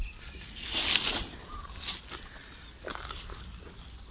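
Footsteps through grass, a few irregular crunching steps.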